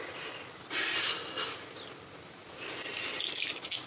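Fenugreek seeds dropped into hot mustard oil in a kadhai, giving a faint short sizzle about a second in and a spatter of crackles near the end as the seeds start to fry.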